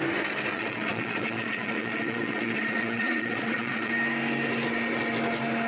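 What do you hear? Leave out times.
Xtreme juicer/blender motor running at a steady pitch, grinding green chillies, garlic and ginger with a spoonful of yogurt into a paste.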